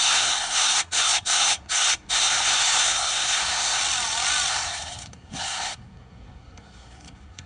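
Cordless power tool running in four short trigger bursts, then a run of about three seconds and a last short burst, stopping about five and a half seconds in, as it spins out a small bracket bolt.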